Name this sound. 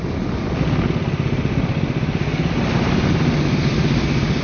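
motorcycle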